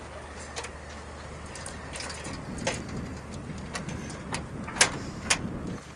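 Handling of sheet-metal boxes of a water-condensing unit: a handful of sharp clicks and knocks as the boxes are moved and adjusted, over a low steady hum and some rustling.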